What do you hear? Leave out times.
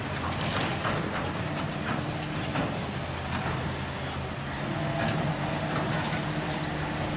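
Hitachi Zaxis 350LCN excavator's diesel engine running under hydraulic load as it digs and swings, its note rising and falling as the work goes.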